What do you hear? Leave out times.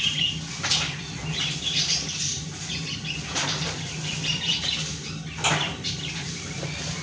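Small birds chirping over and over, with sharp rustles and soft wet slaps as raw lungs are handled and dropped into a pot of boiling water.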